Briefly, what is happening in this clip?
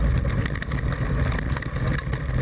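Loud, steady rush of wind buffeting and rattling picked up by a camera mounted on a mountain bike descending a rocky dirt track, with the bike jolting over stones throughout.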